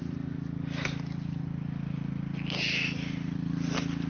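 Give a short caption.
A small engine runs steadily, with scattered sharp knocks and clicks over it.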